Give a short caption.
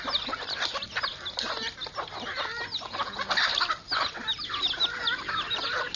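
A flock of native chickens clucking continuously while they peck scattered feed off a concrete floor.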